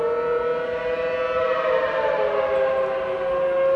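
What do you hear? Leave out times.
Several outdoor storm warning sirens, among them a Federal Signal Thunderbolt, sounding together at different pitches in a test.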